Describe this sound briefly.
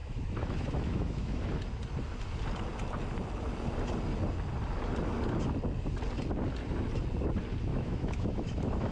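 Wind buffeting the microphone of a mountain bike in motion, over a steady low rumble with frequent small rattling knocks from the bike on a rough trail.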